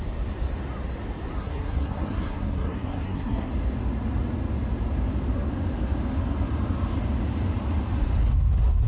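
Jet airliner's engines on the landing roll: a steady rushing roar that grows slowly louder. Near the end it gives way abruptly to a louder, deeper jet roar.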